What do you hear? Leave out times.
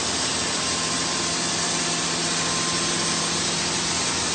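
Touch-free car wash gantry spraying high-pressure water over an SUV, a steady hiss over the hum of the pump motors.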